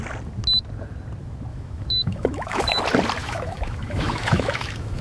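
A hooked smallmouth bass thrashing and splashing at the water's surface beside the boat, with irregular splashes strongest about two and a half to four seconds in. Two sharp clicks, about one and two seconds in, are the loudest sounds.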